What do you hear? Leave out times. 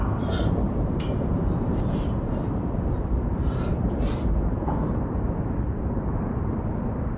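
Outdoor background noise: a steady low rumble.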